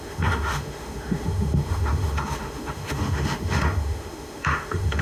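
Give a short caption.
Small knife scratching and tapping against the rim of a glass baking dish as it trims excess puff pastry dough, in irregular soft scrapes.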